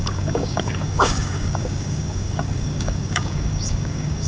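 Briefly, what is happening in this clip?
Open-water boat ambience.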